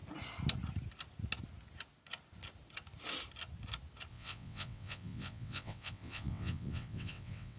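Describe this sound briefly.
Hand-operated chain block (chain hoist) clicking as its chain is worked to lower a borewell pump's column pipe.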